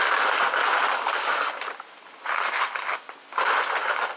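Brown paper takeout bag rustling and crinkling as a hand rummages inside it, in one long burst and then two short ones.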